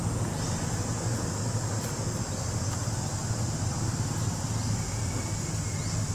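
Steady high-pitched drone of insects, crickets or cicadas, over a low steady rumble, with a few faint short upward chirps now and then.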